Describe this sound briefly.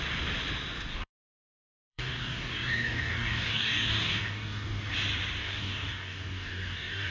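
Honda CBF motorcycle engine running at road speed, rising in pitch several times as it accelerates, with a steady rush of wind noise.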